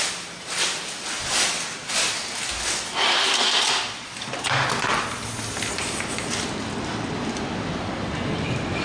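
A sliding balcony door being opened: a few short scrapes, then a longer, louder slide along its track about three and a half seconds in, and two sharp knocks. After that a steady outdoor city hum comes in.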